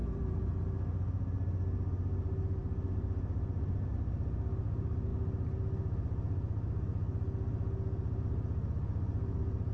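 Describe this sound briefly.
Cab noise of a V/Line A class diesel-electric locomotive under way: the diesel engine runs with a steady, deep drone.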